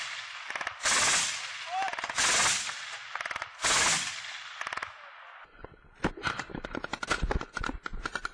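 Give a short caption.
Pickup-mounted heavy machine gun firing.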